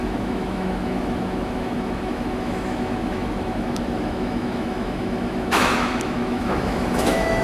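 A C151 metro train stands humming at the platform, then its doors and the platform screen doors slide open. A sudden rush of noise comes about five and a half seconds in, a second one comes about a second later, and then a steady door chime tone sounds near the end.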